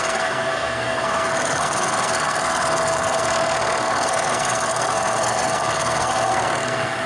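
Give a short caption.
Milling machine running with an end mill cutting into the laminated wood heel of a banjo neck: a steady whine over the rasp of the cutter chipping wood.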